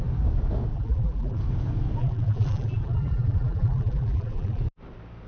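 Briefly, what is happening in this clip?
Steady low engine and road rumble heard from inside a moving vehicle.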